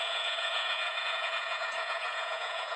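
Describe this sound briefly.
The small built-in speaker of a Bradford Exchange Flying Scotsman cuckoo clock plays its recorded steam-train whistle, a steady, thin, tinny sound.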